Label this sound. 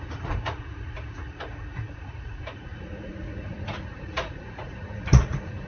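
water tap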